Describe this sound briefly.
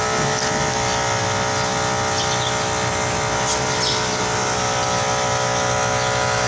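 Steady electrical hum of small powered equipment.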